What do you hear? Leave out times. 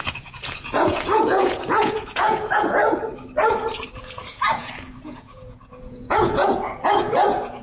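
American bully dog panting and huffing hard in quick rhythmic breaths, close to the microphone, while walking on the leash.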